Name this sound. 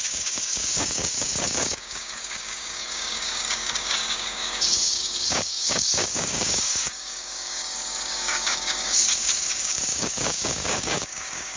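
air gun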